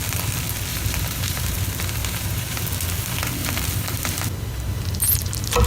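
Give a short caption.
Cabbage wedges in egg and tomato sauce sizzling softly in a frying pan, a faint hiss with fine crackles.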